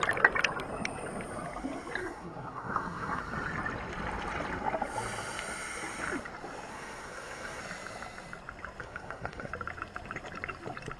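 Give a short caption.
A scuba diver's regulator breathing, heard underwater: a steady hiss and gurgle.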